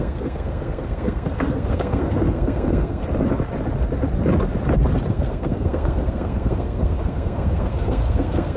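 A vehicle driving slowly over a rough, leaf-covered dirt woods track: a steady low rumble from the tyres and body jolting over the ground, with wind buffeting the microphone. There is a sharp thump about four and a half seconds in.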